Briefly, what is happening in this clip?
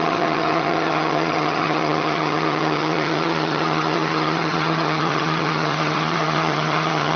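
Heavy farm machinery engines running steadily: a constant engine drone that holds level throughout.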